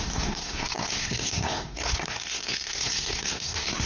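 Plastic wrap being torn and crinkled off a cardboard trading-card hanger box, a dense run of sharp crackles with a brief pause about two seconds in.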